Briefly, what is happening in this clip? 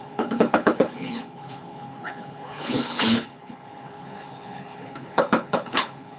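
Knocks and taps of wooden panels being fitted into a wardrobe carcass, with several short bursts of a cordless drill driving screws. A steady hum runs underneath.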